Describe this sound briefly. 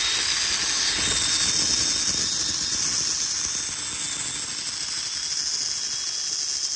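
Electric motor and gear drivetrain of a radio-controlled scale truck whining as it drives, with pitched whines that shift with speed over a steady hiss.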